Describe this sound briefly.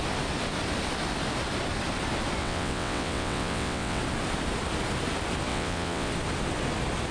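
The Rhine Falls, a large waterfall, rushing at close range: a loud, steady wash of falling water that does not let up.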